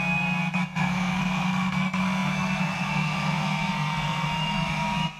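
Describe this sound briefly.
Jet engine of the Bone Shaker jet semi truck running while the truck stands still: a steady low rumble under several whining tones that slowly rise in pitch.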